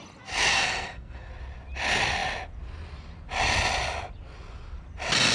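A person breathing heavily through the mouth: three slow, heavy breaths about a second and a half apart, each followed by a fainter one. About five seconds in, a burst of TV static hiss cuts in.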